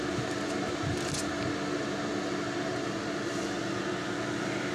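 Steady mechanical hum with a low drone, with two soft knocks, one just after the start and one about a second in.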